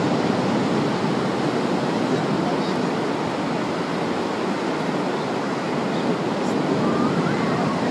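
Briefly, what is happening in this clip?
Ocean surf breaking on a sandy beach: a steady rushing wash of waves that swells and eases slowly.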